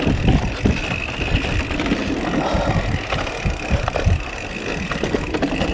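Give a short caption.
Mountain bike ridden over a rough trail, heard from the rider's own camera: wind rumbling over the microphone and irregular rattles and knocks from the bumps, with a steady high whine running through.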